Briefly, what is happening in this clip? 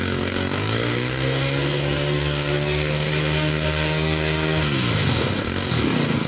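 Honda GX25 25 cc four-stroke OHC brushcutter engine running on its own.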